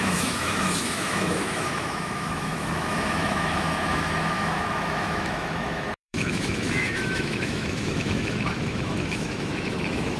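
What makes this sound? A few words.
train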